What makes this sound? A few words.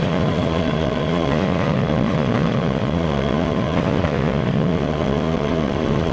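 train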